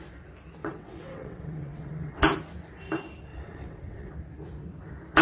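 Sewing scissors snipping small marking notches in fabric: three sharp snips about two and a half seconds apart, with softer clicks and fabric handling between.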